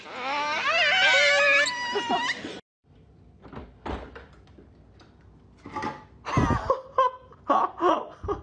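A plant leaf blown as a grass whistle, giving long high wavering squeaks, with men laughing over it. After a sudden break a little over 2.5 s in, scattered laughter with a few dull thumps follows.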